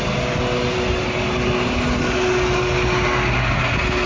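Steady engine drone: a low rumble with a couple of steady hum tones that grow a little stronger in the middle.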